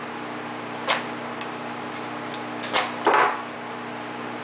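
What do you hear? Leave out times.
A spoon tapping and scraping in a ceramic bowl: a handful of light separate clicks.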